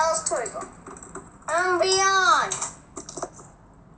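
A child's high voice making wordless calls that slide up and down in pitch, in two stretches, followed by a few light clicks about three seconds in.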